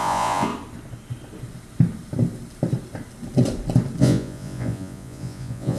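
Liquid nitrogen hissing loudly from the dispensing nozzle into the steel mixing bowl, cutting off suddenly about half a second in. A few soft knocks and clatters follow.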